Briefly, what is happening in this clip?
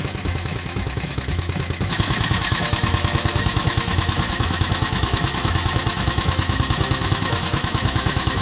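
Old Nissan single-cylinder stationary engine running steadily after repair, a fast, even chugging of its firing strokes.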